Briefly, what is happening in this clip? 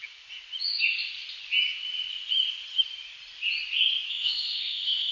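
Caged lovebirds chattering in rapid, high-pitched chirps and squeaks.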